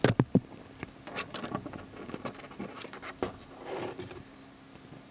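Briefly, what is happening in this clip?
Thin wire being handled and bent with long-nose pliers: faint, scattered metallic clicks, ticks and scrapes.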